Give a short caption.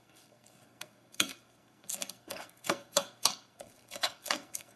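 Metal fork tines clinking against a ceramic plate as cooked fish is flaked apart.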